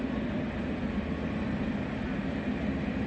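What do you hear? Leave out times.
Steady rumbling din of an underground metro station, of the kind metro trains make, with a low hum under it.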